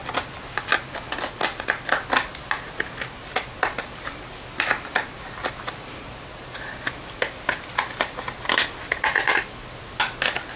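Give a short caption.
Small metal spoon scraping and tapping in the pans of a pressed-powder eyeshadow palette, breaking up the shadow against its plastic case. Irregular short clicks and scratches.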